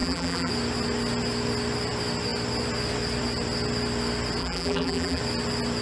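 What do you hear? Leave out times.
Grease-plant machinery running steadily while grease is pumped into a cooling vessel: a constant hum with a high-pitched whine over a noisy machine bed.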